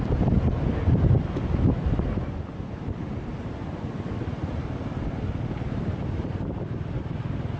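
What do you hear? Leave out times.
Wind buffeting the microphone over the wash of waves, with small motorcycle engines running nearby.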